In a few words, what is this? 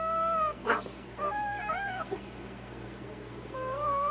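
prairie dog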